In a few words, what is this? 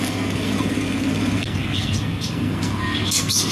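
bird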